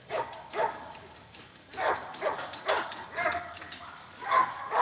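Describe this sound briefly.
Cattle dogs barking while working cattle.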